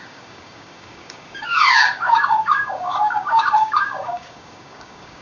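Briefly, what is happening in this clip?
Australian magpie calls.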